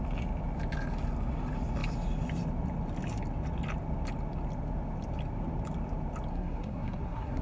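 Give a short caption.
Steady low rumble inside a car's cabin, with scattered crunching and clicking from chewing a potato-cube-coated Korean corn dog.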